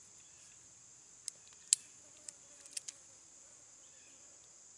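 Sharp taps of a tomahawk against roasted hickory nut shells: five quick clicks over about a second and a half, the loudest about two seconds in. A steady high insect drone runs underneath.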